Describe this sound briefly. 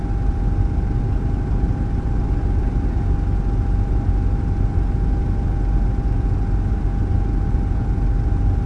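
Steady drone of the aircraft carrying the camera, a low engine rumble with a constant whine above it.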